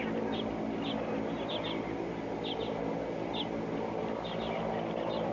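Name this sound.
engine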